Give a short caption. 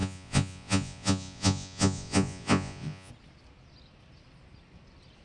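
Claw hammer driving a nail into a wooden column form.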